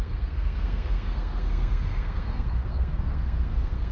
cologne, neusser strasse, tankstelle
morgens an einer tankstelle, an - und abfahrende fahrzeuge, schritte, das schlagen türen, betrieb der zapfsäulen
soundmap nrw: topographic field recordings & social ambiences